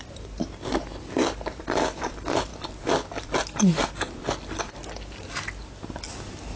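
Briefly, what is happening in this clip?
Close-miked chewing of a crunchy mouthful.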